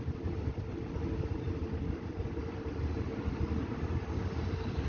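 Train rolling at reduced speed, a steady low rumble with a steady hum above it.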